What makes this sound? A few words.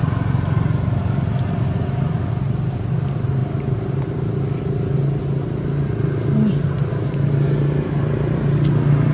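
motorcycle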